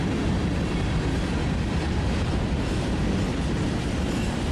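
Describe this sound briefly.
Freight train of covered hopper cars rolling past at close range: a loud, steady rumble of steel wheels on rail with wheel clicks.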